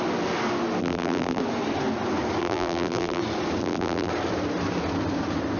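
Several 410 sprint cars' methanol-burning V8 engines running hard around a dirt oval, blending into one loud, dense engine sound that sags slightly in pitch in the second half.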